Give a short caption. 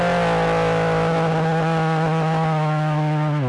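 Hyundai two-stroke petrol chainsaw at full throttle cutting through a fallen branch.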